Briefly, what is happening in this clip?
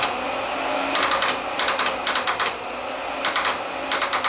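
The truck's electric radiator fans, wired to run whenever the ignition is on, hum steadily. Repeated short bursts of rapid clicking come as the key is turned, and no engine cranking is heard. The fans' pitch sags after each attempt and slowly recovers, as the starting current grounds out through the throttle cable because the engine block has no ground strap to the chassis.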